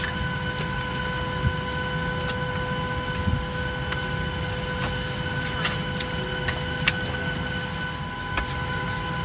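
Steady cabin noise inside a Boeing 737-800: a low rumble under a constant high whine of several tones. Scattered clicks, with two louder knocks about one and a half and three and a half seconds in.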